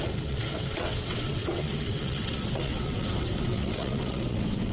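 Smoked pork and potato fry sizzling in a non-stick frying pan, with a wooden spatula stirring and scraping through it in about five separate strokes.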